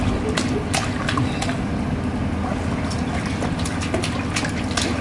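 Swimming-pool water lapping and splashing as swimmers and an inflatable float move through it, with irregular small, sharp splashes over a steady low background hum.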